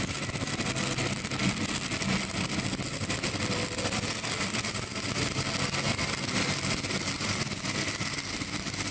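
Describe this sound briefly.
Stick-welding arc of an 8010G cellulose-coated electrode running a downhill pass on steel pipe: a steady, crackling hiss throughout, with a faint steady low hum underneath.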